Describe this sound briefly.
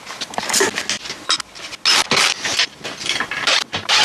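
Workshop noise of engine and gearbox work: quick, irregular bursts of scraping and clattering metal parts and tools.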